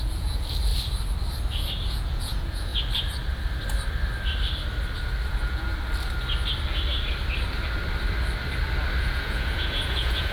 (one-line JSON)
{"title": "天福村, Hsiao Liouciou Island - Small village", "date": "2014-11-02 08:20:00", "description": "Small village, Birds singing, Ducks and geese, Chicken sounds", "latitude": "22.33", "longitude": "120.36", "altitude": "37", "timezone": "Asia/Taipei"}